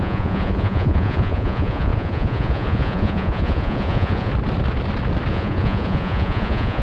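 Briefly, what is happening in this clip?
Steady wind noise buffeting the camera microphone on a moving motorcycle, with road and engine noise blended underneath.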